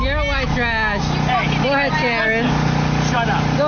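People arguing in raised voices, a woman's voice and a man's, over a steady low hum.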